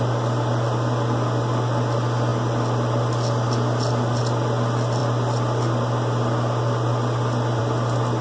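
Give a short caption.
A steady low electrical hum, with faint short scrapes of a straight razor (Stallion's Edge GD66) cutting lathered stubble across the grain, a few strokes at a time.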